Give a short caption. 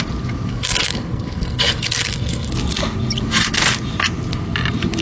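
Reinforced filament packing tape being pulled off its roll and wrapped around battery cells, in a series of short sticky rasps and rips at uneven intervals.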